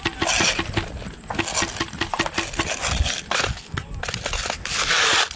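Rustling, brushing and footstep noise from a person moving through dry grass with gear and a rifle, with two short runs of rapid, even ticks, about ten a second, in the first half.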